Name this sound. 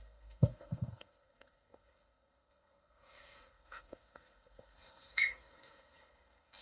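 squeaky toy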